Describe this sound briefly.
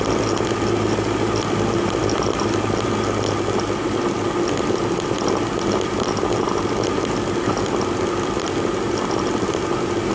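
Piper Cherokee light aircraft's engine and airflow heard from on board as a steady drone with a rushing noise over it.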